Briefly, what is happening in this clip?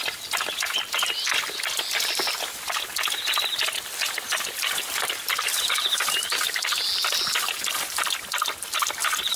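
Irish wolfhound lapping water from a shallow stream: a fast, steady run of wet splashing laps.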